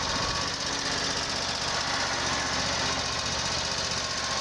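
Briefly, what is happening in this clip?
2010 John Deere Z920A zero-turn mower's 26 HP Kawasaki V-twin gas engine running steadily as the mower drives.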